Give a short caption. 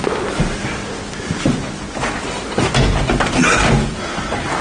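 Indistinct voices with scattered knocks and clanks from plate-loaded gym machines as a lifter moves onto the next machine and settles into it.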